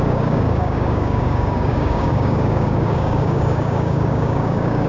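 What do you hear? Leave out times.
Kymco Downtown 350i maxi-scooter's single-cylinder engine running while riding in city traffic.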